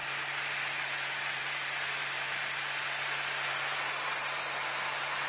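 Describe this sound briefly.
Old drill press running steadily with a low motor hum while drilling steel pieces.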